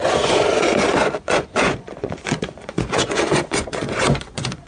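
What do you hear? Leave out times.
Cardboard display box and its clear plastic window being handled and pulled open: scattered taps, scrapes and crinkles of cardboard and plastic.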